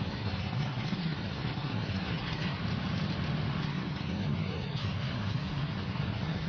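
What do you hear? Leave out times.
A boat engine running steadily, a constant low drone under an even rushing noise.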